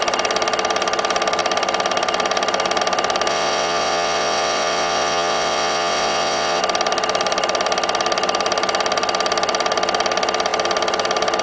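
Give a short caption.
Steady mechanical whirr and hum of a running film projector, with no changes and no other sound.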